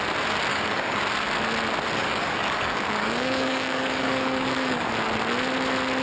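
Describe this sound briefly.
Electric motor and propeller of a ParkZone T-28 Trojan RC plane whining in flight, under a loud rush of air over the onboard camera.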